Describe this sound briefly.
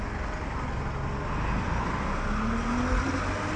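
City street traffic: a steady rumble of passing vehicles.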